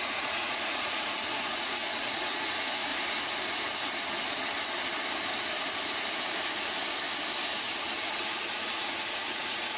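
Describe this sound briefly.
Steam locomotive hissing steadily as steam escapes.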